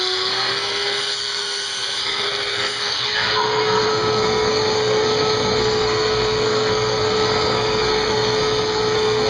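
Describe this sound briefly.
Dust extractor running steadily through a hose on a sliding compound miter saw.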